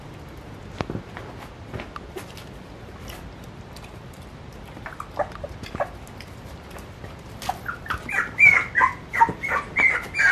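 A three-week-old San'in Shiba puppy whimpering: a rapid string of short, high squeaking cries, several a second, that starts about seven and a half seconds in and grows louder. Before that there are only faint scattered clicks.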